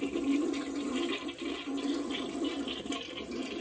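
Toilet flushing: water rushing and swirling down the bowl, easing slightly near the end.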